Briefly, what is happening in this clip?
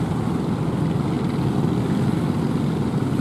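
Engines of outrigger fishing boats running steadily, mixed with the wash of heavy surf.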